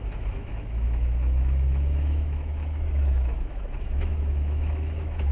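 Low rumble of a moving car's engine and road noise, swelling and easing a few times.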